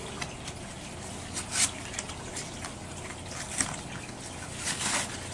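Soft, intermittent crinkling and rustling of plastic and paper packaging, in a handful of short rustles, busiest near the end.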